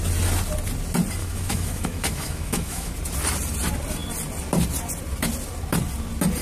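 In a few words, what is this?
dirt crushing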